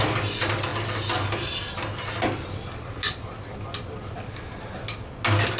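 A stirring rod swishing through Parmesan curds and whey in a steel cheese pot, with a few sharp clinks as it knocks the pot, the loudest a little past the middle.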